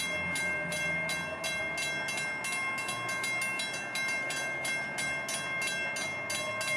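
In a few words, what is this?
crossing bell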